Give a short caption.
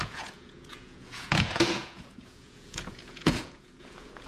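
Hand work on a barn exhaust fan's motor while a replacement run capacitor is fitted: scattered knocks and thumps of tools and parts being handled.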